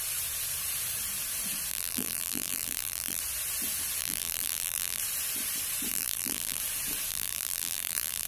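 Chopped onion and green chillies sizzling in hot oil in a pan, a steady hiss, with irregular soft taps of a spoon or spatula stirring through it from about one and a half seconds in.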